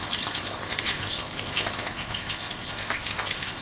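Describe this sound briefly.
Battered prawns deep-frying in hot oil, which sizzles and crackles steadily as more prawns are dropped in by hand.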